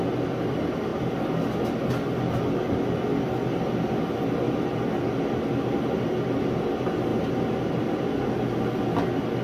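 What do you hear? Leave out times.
Portable tank-fed shop heater running with a steady, loud noise, with a few faint clicks of plastic ATV fenders being handled over it.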